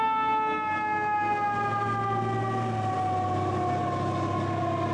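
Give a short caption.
A heavy fire engine's motor runs, rising and falling in pitch.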